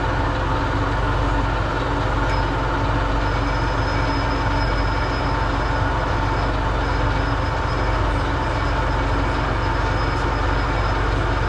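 Steady hum of a running machine motor in a metalworking shop, with a constant whine over it; a single sharp click sounds near the end.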